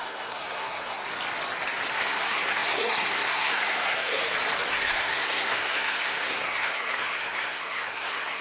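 Audience applauding, a dense even clapping that eases off near the end.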